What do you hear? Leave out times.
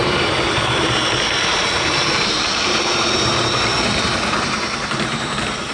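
Model railway multiple-unit train running past on the track.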